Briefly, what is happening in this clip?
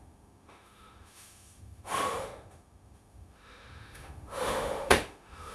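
A man breathing hard between and during Navy SEAL burpees: a string of loud exhales and gasps, a couple with a voiced edge. Short sharp thumps from hands and feet landing on the exercise mat come in between.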